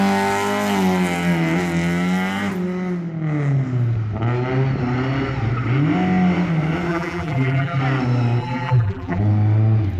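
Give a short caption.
Lada VFTS rally car's four-cylinder engine revving hard as it launches and runs a tight gymkhana course, the pitch held high, dropping and climbing again several times with gear changes and lifts off the throttle.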